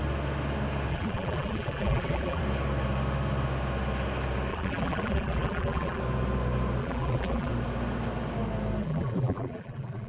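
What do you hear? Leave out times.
Old Mitsubishi L300 pickup's engine running while it carries a heavy overload, heard from inside the cab.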